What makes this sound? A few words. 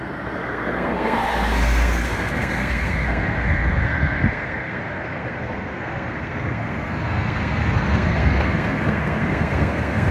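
diesel locomotive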